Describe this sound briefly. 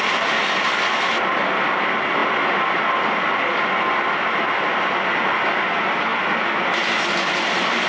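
Biscuit production and packaging line machinery running: conveyors and a flow-wrap packing machine make a steady mechanical clatter with dense, rapid ticking.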